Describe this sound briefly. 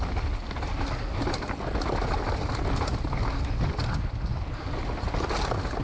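Mountain bike riding fast down a dirt and rock trail.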